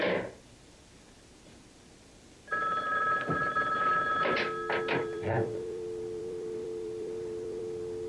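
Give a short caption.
Telephone dial tone, a steady two-note hum, heard from a black desk phone's handset.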